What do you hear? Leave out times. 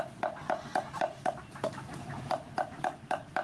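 A broad steel cleaver chopping dried red peppers on a round wooden chopping block.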